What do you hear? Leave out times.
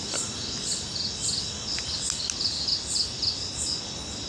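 Night insect chorus of crickets chirping steadily in a high, rhythmic pulse. A few sharp clicks come through it.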